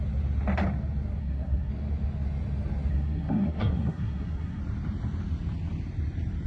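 Steady low engine rumble of running machinery, with two brief louder sounds, one about half a second in and one about three and a half seconds in.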